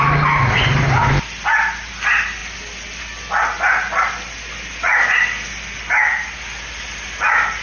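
A dog barking repeatedly, single and double barks about every second. A steady motor hum at the start cuts off suddenly about a second in.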